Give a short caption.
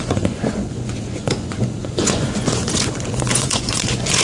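Foil Pokémon booster pack wrapper crinkling as it is handled.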